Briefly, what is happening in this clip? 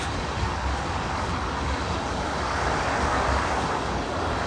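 Train rolling past.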